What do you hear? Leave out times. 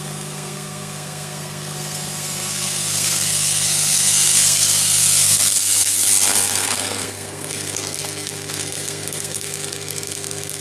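High-voltage test transformer humming steadily while current tracks through a green tree branch laid across its two porcelain bushings.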